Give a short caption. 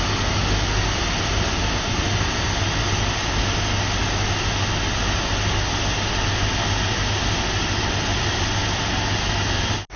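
A standing steam locomotive venting steam: a loud, steady hiss over a low rumble.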